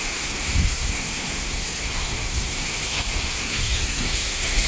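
Steady rushing noise of a waterfall, with a brief low rumble about half a second in.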